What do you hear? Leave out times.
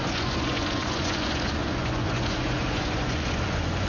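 Low, steady hum of an idling vehicle engine.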